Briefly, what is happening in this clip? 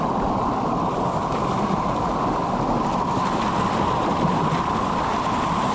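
River water pouring over rocks in a small cascade, a loud steady rush.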